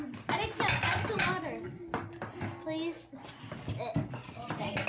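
Plates and cutlery clattering and clinking as they are set down and pushed together on a table, with a series of sharp knocks, the loudest about a second and a second in. Voices murmur between the knocks.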